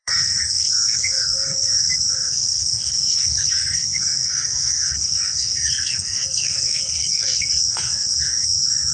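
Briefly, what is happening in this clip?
Insects droning in a steady high-pitched buzz.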